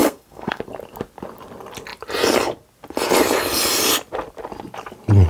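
Mouthfuls of black bean noodles (jjajangmyeon) slurped in close to the microphone: three loud slurps, the last the longest, with wet chewing between them.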